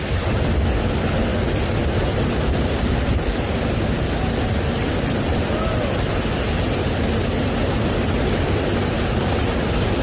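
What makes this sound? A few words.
waterfall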